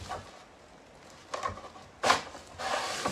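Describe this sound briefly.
Plastic sheeting crinkling and rustling as it is handled and pulled back over a pottery wheel, with scattered clicks and knocks from the Griffin Grip being worked on to tighten it down.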